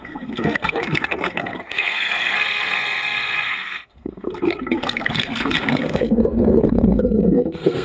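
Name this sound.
water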